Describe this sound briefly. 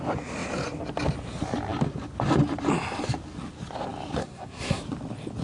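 A plywood platform with a wooden leg is set down in a car's rear seat area and pushed into place. Scattered light wooden knocks and scrapes.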